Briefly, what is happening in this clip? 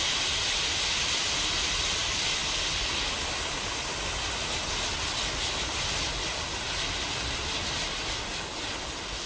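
A large heap of sparklers burning all at once.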